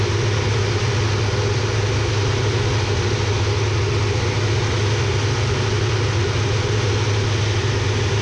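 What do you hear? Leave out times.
Air Tractor 402B's turboprop engine and propeller running steadily in flight, heard from inside the open cockpit: a loud, even drone with a strong low tone under a wide rushing hiss.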